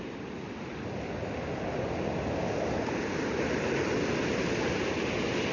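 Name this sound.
ocean surf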